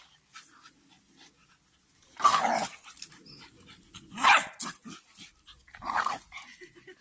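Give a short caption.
Dogs growling in play while wrestling, broken by about half a dozen short, loud barks.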